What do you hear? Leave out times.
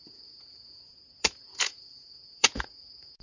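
Machete chopping cassava roots off the stem: a string of sharp, irregularly spaced chops. Under them insects keep up a steady high-pitched drone.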